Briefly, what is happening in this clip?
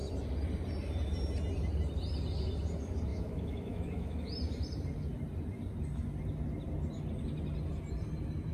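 Outdoor wetland ambience: a steady low rumble.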